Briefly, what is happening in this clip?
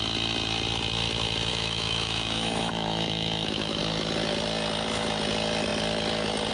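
Stihl Farm Boss two-stroke chainsaw running steadily at idle.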